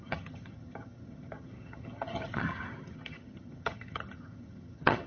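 Handling noise from a laptop-style power adapter and its cables being moved by hand: scattered light clicks and knocks with a brief rustle of cable, and a few louder knocks near the end.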